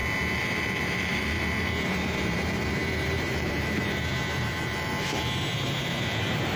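Enchen Hummingbird cordless hair clipper running, its motor and blade giving a steady buzz, with one light click about five seconds in.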